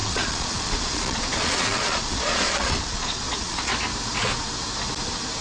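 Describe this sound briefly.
Camper window being worked by hand: a few clicks and knocks from the latch and frame.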